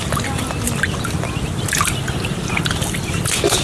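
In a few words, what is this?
water splashing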